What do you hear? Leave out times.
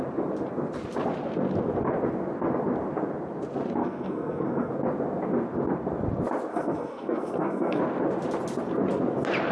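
Many fireworks going off across a city at once: a continuous rumble of distant bangs mixed with crackling.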